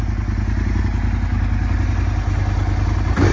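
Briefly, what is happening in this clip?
Aprilia RSV Mille 997cc V-twin running steadily in neutral through an Arrow carbon-fibre aftermarket exhaust.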